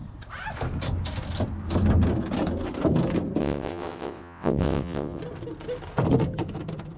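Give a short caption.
A wooden log striking a thick glass windshield pane again and again: several heavy blows at irregular intervals, each with the crack and crunch of breaking glass.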